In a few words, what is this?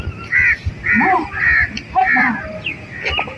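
crow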